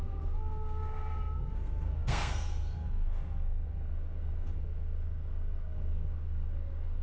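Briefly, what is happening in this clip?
City bus heard from on board: a steady low engine hum throughout.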